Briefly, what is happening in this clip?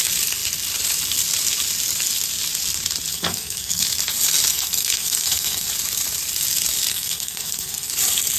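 Korean pancakes sizzling steadily as they fry in a nonstick pan, with a few short clicks from a silicone spatula as they are turned over.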